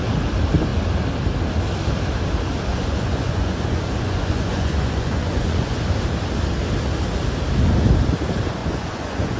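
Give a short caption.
A large volume of water rushing over a spillway into a hydroelectric plant's bypass channel: a steady, loud noise of churning white water. The water is being diverted around the plant after a machine failure.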